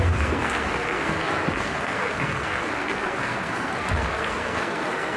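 Audience applauding steadily, with a low thump about half a second in and another a little past halfway.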